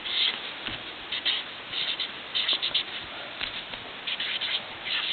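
Felt-tip marker scratching across paper in short, irregular strokes as letters are written, with a couple of faint knocks.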